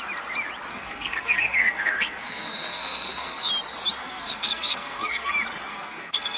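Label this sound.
forest ambience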